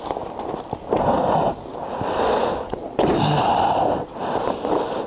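A person breathing hard close to the microphone, a series of rough in-and-out breaths each lasting about a second.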